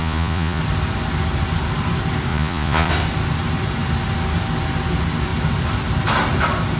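Steady low roar of a commercial kitchen's extraction hood and wok burners, with a faint steady whine over it. Short clatters of metal cookware come about two and a half seconds in and again near the end.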